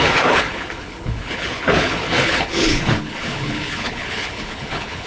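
Rustling and crinkling of a large sheet handled in gloved hands, in a few short bursts.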